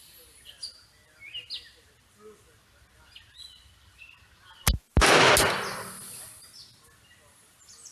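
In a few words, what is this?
revolver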